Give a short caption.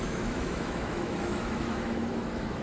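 City bus engine running close by.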